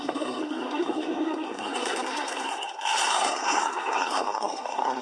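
2013 Shelby GT500's supercharged 5.8-litre V8, fitted with American Racing headers, an off-road H-pipe and Ford Racing mufflers, running loud through its open exhaust as the car pulls away. A louder surge of acceleration comes about three seconds in, and the engine pitch rises near the end.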